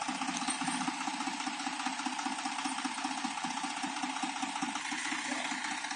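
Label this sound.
tractor engine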